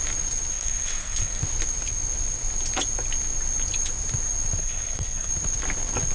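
Scattered light clicks and taps, the sharpest about three seconds in and again about five seconds in, over a steady thin high-pitched whine and a low rumble.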